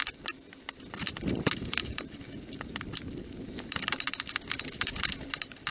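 Mountain bike rattling over a rocky, gravelly trail on a descent: irregular sharp clicks and knocks of the bike and its tyres on stones, coming thickest in a run from about three and a half seconds in.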